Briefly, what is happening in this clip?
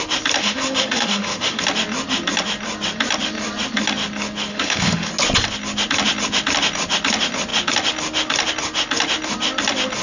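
3 hp Ideal vertical single-cylinder hit-and-miss engine with ignitor ignition running: a fast, even mechanical clatter while it coasts between firings.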